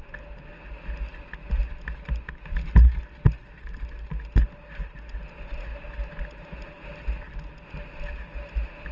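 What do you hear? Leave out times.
Downhill mountain bike ridden fast down a dirt forest trail, heard from an action camera riding with it: steady wind and tyre rumble, broken by frequent knocks and rattles as the bike hits roots and bumps, several of them hard.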